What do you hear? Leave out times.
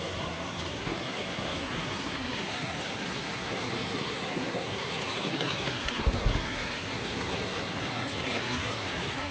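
Steady background noise of a large hall.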